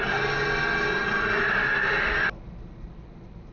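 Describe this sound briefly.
Television soundtrack playing.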